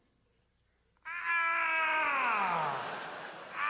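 A man's long, loud, drawn-out wail of 'owww' into a microphone, starting about a second in and sliding steadily down in pitch over about two seconds, with a short 'ow' starting just before the end. It is a comic impression of a disappointed father's groan.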